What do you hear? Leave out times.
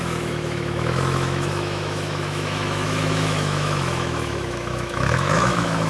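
Off-road 4x4 engine working over rough ground, its revs rising and falling again and again.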